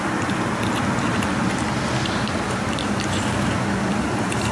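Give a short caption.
A kitten eating wet cat food from a plastic tub: small irregular wet chewing and smacking clicks over a steady low background rumble.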